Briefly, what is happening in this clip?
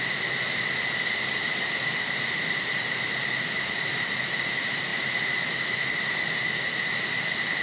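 F-15SG fighter jet's turbines running steadily: a constant high whine over a broad, even rush of air.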